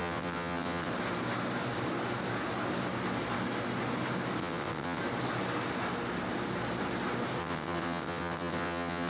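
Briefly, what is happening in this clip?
Cottonseed oil mill machinery running steadily: a dense, even mechanical drone with a hum of several steady tones underneath.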